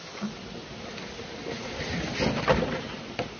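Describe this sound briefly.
Steady hiss of running stream water.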